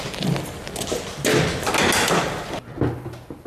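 Knocks and clatters of a fire engine's cab door and equipment being handled, the loudest about one and a half seconds in and another shortly before the end.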